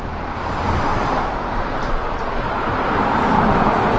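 An SUV, a Ford Explorer, driving up a concrete road toward the microphone. Its tyre and engine noise grows louder as it draws close near the end.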